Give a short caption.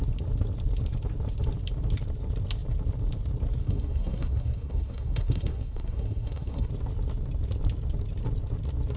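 Split-log bonfire burning, with a steady low rumble and frequent sharp crackles and pops throughout.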